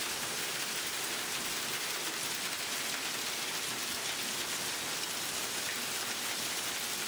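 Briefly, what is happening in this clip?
Heavy hail coming down hard, a dense steady hiss and patter of hailstones hitting a pickup truck's metal body and bed cover and the gravel around it, with no letup.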